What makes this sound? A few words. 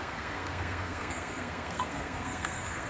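diesel locomotive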